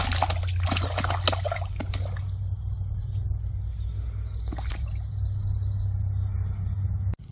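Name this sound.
fish splashing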